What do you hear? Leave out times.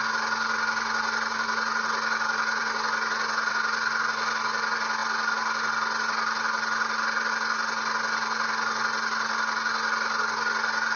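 Small electric oil extractor pump running with a steady hum, sucking engine oil up through a thin tube inserted down the oil filler opening.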